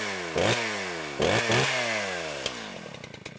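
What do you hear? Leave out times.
Small petrol engine revved in about five quick throttle blips, its pitch sliding down after each.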